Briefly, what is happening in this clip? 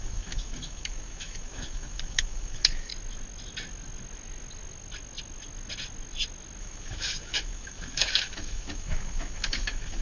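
Light, scattered metallic clicks and clinks as gloved hands handle a topwater popping lure and its hooks, over a constant low rumble of wind and boat noise.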